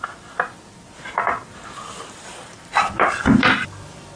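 A spatula scraping and knocking against a metal pot and a ceramic plate as a whole baked chicken is slid out onto the plate. A few light knocks come first, then a busier run of scrapes and knocks about three seconds in.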